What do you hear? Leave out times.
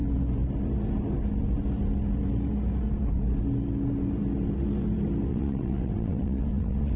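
Sany SY215C excavator's diesel engine running steadily, heard from inside the cab.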